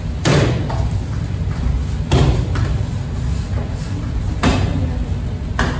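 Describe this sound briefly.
Taekwondo kicks striking a handheld kicking paddle: four sharp slaps at uneven intervals, with fainter taps between.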